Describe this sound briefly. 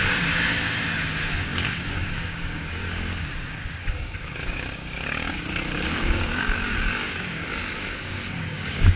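Dirt bike engine heard from an onboard camera, revving up and down as the bike rides a rough dirt trail, with a few sharp knocks from bumps.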